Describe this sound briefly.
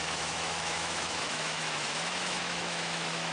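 Motorcycle engine recorded on board while riding a race circuit, its revs rising and falling through the corners under loud wind rush.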